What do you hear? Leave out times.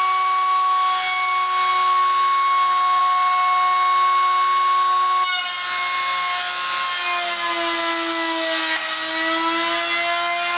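Electric trimmer (compact router) running at full speed with a steady high whine.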